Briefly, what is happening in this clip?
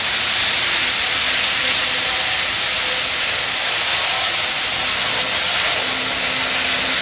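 Model train running on the layout's track.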